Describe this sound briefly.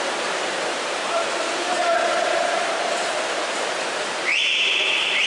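Reverberant indoor swimming-pool hall ambience: a steady wash of spectators' voices and splashing water from the racing swimmers.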